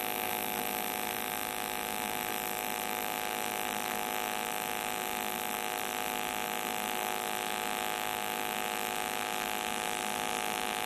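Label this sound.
TIG welding arc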